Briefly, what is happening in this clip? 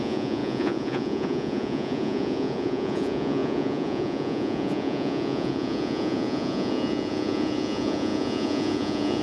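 Diesel engines of CAT 637 twin-engine push-pull scrapers running steadily under load.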